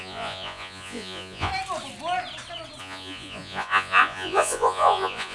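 Chickens clucking, mixed with players' shouted voices, and a sharp thump about a second in.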